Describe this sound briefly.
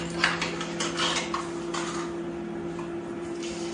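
Small plastic and glass toiletry bottles and jars clinking and tapping as they are picked up, opened and set down on a bathroom counter, several separate clicks over a steady low hum.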